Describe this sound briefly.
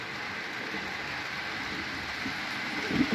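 H0-scale model freight train running on the layout.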